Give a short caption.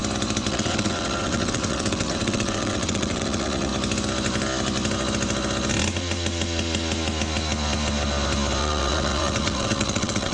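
Lancaster Pump 655 chainsaw's two-stroke engine running steadily on the bench.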